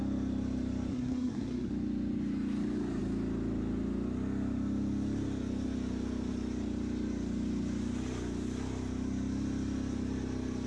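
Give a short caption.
ATV engine running steadily under way.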